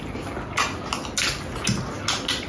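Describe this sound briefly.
Close-up eating sounds: biting and chewing of food, with many small scattered clicks.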